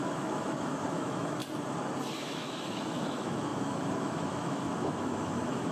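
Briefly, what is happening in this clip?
Busy street-food stall ambience: background chatter over a steady kitchen noise.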